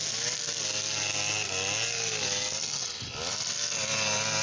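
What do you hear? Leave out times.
Petrol brush cutter with a nylon line head.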